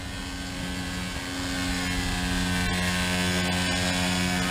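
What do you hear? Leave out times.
Blade mCP X BL micro RC helicopter in flight.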